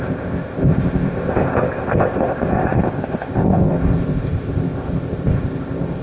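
Thunder rumbling, with a run of crackling peals between about a half and three and a half seconds in, easing to a lower rolling rumble.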